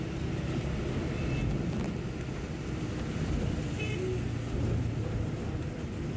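Steady engine hum and road noise of a vehicle driving on a wet city road, heard from inside the vehicle. Two brief faint high tones come through, about one and a half seconds in and again about four seconds in.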